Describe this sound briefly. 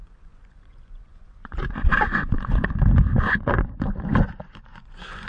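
Water sloshing and splashing around a diver's camera as it breaks the surface beside a boat hull.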